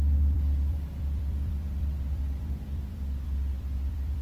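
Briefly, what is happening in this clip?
A steady low hum, with faint held tones above it that waver slightly.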